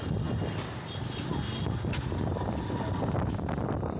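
Loud, steady outdoor background noise: a low rumble with indistinct voices in it.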